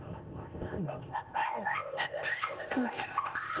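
Several people shouting and laughing over one another during a physical scuffle, with a few falling cries and a few short knocks.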